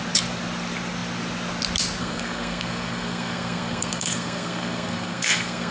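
Crab shell cracking and snapping as it is broken apart by hand to pick out the meat: a handful of sharp cracks, with a quick cluster of three about four seconds in, over a steady low hum.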